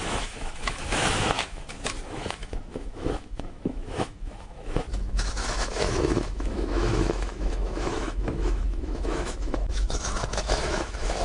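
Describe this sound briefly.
Close-up biting and chewing of soft, powdery ice and freezer frost: crisp, crumbly crunching.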